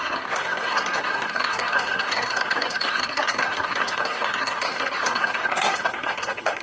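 Metal lathe running in power feed, its change gears and lead screw turning with the half nut engaged: a steady whine over a dense clatter of gear teeth and a quick low beat. It cuts off suddenly near the end.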